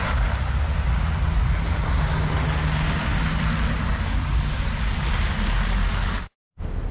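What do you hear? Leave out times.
Wind buffeting the microphone over a low traffic rumble.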